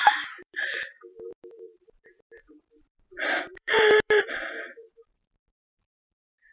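Women gasping and groaning in disgust, in breathy wordless bursts: one at the start, then a louder one about three and a half seconds in.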